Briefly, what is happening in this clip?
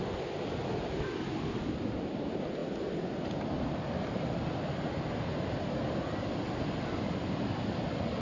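Steady rushing noise that holds an even level throughout, with no distinct events.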